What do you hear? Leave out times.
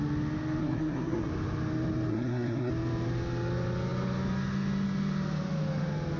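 Snowmobile engine running steadily while riding along a groomed trail, heard from aboard the sled.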